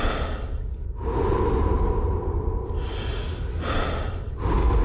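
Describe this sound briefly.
Heavy human breathing, several slow breaths in and out one after another, over a low steady hum.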